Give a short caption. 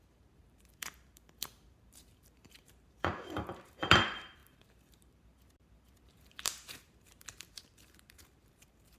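Sticky yellow slime squeezed out of a plastic mold, kneaded and stretched by hand.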